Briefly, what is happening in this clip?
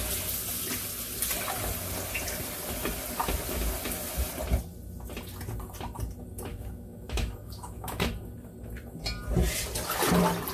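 Tap water running into a sink, with small knocks and clicks of things being handled.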